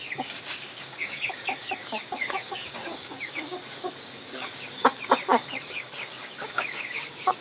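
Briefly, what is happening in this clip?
Silkie chickens clucking and chirping.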